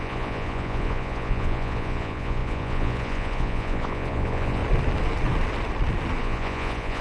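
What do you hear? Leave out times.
Heavy rain hitting a moving bus, heard from inside the cabin, over the steady low rumble of the bus engine and tyres on the wet road.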